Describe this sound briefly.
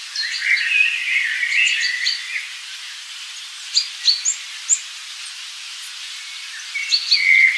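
Several small birds chirping and calling in short, quick phrases, with a faint steady hiss underneath.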